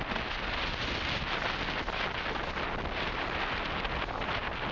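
Strong wind buffeting the microphone aboard a heeled sailing yacht under way in a fresh breeze, as a steady loud rush, mixed with water rushing and splashing along the bow as it drives through choppy sea.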